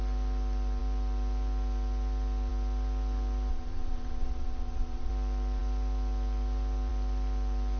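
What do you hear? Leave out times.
Steady electrical mains hum from the recording setup, with a few sharp computer-keyboard key clicks.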